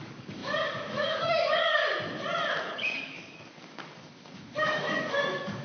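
High-pitched children's shouts, a run of short calls from about half a second in to about three seconds, and more near the end, over thuds of bare feet and strikes on foam mats.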